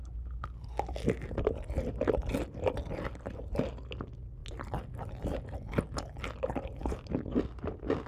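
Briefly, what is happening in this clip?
Close-miked eating sounds: a person biting into a sauce-glazed fried piece and chewing it, with dense wet clicks in bursts broken by a few short pauses.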